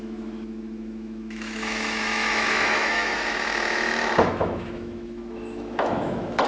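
Suspense film score: a steady low drone with a hissing swell that builds and cuts off in a heavy thud about four seconds in, then two more sharp knocks near the end.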